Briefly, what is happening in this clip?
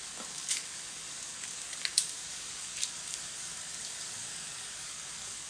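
A few light crinkles and clicks from thin brik pastry sheets being handled and folded around the filling, over a steady background hiss.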